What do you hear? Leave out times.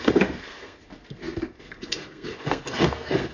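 Cardboard box and plastic packaging being handled and rummaged through: irregular rustling, scraping and knocks as a new gas-tank filler neck and hose are unpacked.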